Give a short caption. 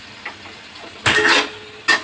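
Metal spatula scraping and knocking against a stainless steel wok as eggplant and minced pork are stir-fried, over a faint steady sizzle.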